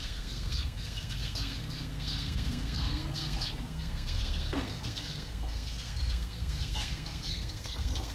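Small birds chirping over and over in the background, over a steady low rumble. There is a single sharp click about four and a half seconds in.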